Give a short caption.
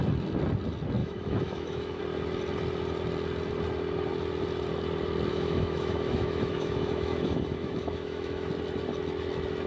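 Motorcycle engine running steadily at road speed, with wind rushing over the microphone.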